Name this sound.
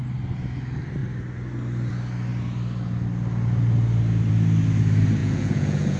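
vehicle engine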